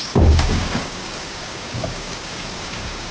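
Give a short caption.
Steady patter of rain.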